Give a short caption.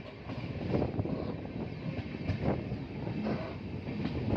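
Passenger train running at speed, its wheels clattering over the rail joints in repeated knocks over a steady rumble of the running coaches.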